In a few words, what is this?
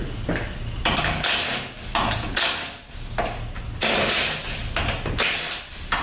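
cordless drill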